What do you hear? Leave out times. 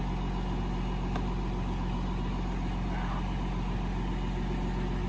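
Farm tractor engine idling steadily.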